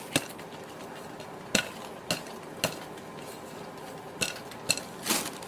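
Irregular light knocks and clicks, about eight of them, from a terracotta clay pot being tapped and handled to loosen the orchid bark potting mix inside.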